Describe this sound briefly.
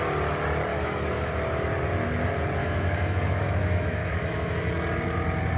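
Drag-racing cars at full throttle running down the strip, among them a Foxbody Mustang's naturally aspirated 385 cubic-inch small-block Chevrolet V8, heard as a steady engine drone.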